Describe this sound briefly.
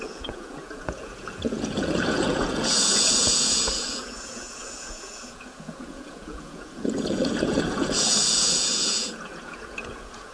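Scuba diver breathing through a regulator underwater.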